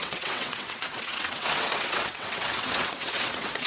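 Crinkling and rustling of packaging being handled and rummaged through, with one sharper crackle near the end.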